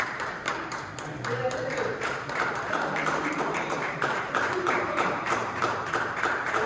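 Table tennis ball clicking sharply off bats and table, several times a second, with voices talking underneath.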